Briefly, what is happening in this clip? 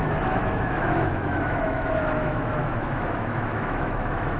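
Kubota M7060 tractor's four-cylinder diesel engine running steadily under way, heard from inside the cab.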